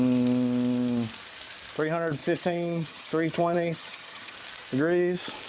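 Catfish pieces shallow-frying in oil on a Blackstone flat-top griddle, a steady sizzle. A man's voice makes drawn-out wordless sounds over it, and a few quick clicks come near the end.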